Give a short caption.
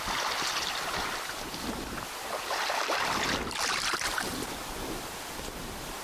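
Small waves lapping and splashing in shallow water, with wind noise on the microphone.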